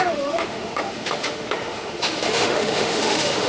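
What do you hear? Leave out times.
Meat cleaver chopping poached chicken on a wooden chopping block.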